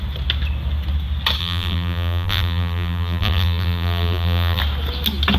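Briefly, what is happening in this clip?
Freestyle scooter rolling over a concrete skatepark: a steady low rumble with sharp clacks of the wheels and deck striking the concrete.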